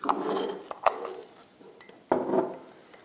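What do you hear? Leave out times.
A metal teaspoon clinking against a ceramic mug in scattered sharp taps while egg yolk, oil and honey are whisked into a dressing.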